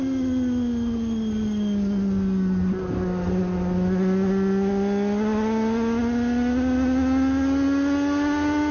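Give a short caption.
A US Legend Car's Yamaha motorcycle engine, heard from inside the cockpit, revving up along each straight and dropping as the driver lifts for the turns.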